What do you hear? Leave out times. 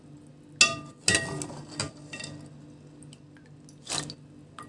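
Water splashing and dripping over soaked fava beans in a metal pot, with scattered light clinks against the pot.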